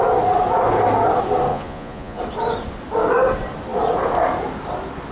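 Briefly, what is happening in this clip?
A dog whining.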